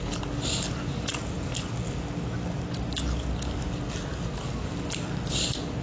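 Knife and fork clicking and scraping on a plate while cutting pancakes, with close-up chewing; sharp little clicks come every second or so, with two brief scrapes, over a steady low hum.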